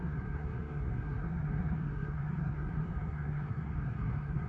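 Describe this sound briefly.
Sling 2 light aircraft's Rotax 912 flat-four engine and propeller running steadily in flight, heard from inside the cockpit.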